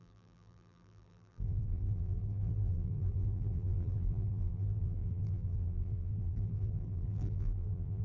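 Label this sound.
car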